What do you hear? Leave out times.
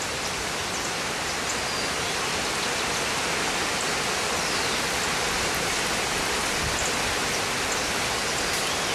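Steady outdoor hiss, like light rain or distant running water, with a few faint short falling high chirps and a few sharp clicks.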